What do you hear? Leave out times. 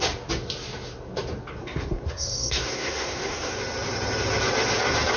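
Handheld torch: a few sharp clicks.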